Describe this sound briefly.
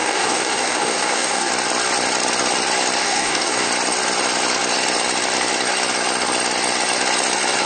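Stihl FS36 string trimmer's small two-stroke engine running on its own.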